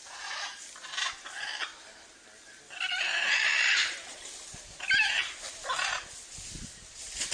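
Blue-and-yellow macaws squawking: a series of short harsh calls, the loudest a drawn-out squawk lasting about a second, some two and a half to three and a half seconds in.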